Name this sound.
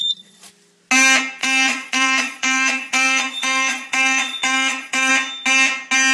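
fire alarm horn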